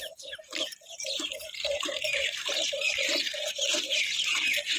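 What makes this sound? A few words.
milking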